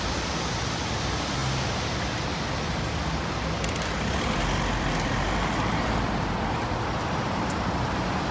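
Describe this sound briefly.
Steady outdoor street ambience.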